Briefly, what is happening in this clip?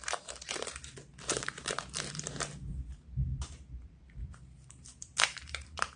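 Thin plastic wrappers crinkling and tearing as hands peel them off blocks of soft modelling clay.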